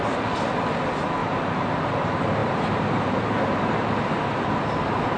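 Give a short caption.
Steady rushing background noise in a large hall.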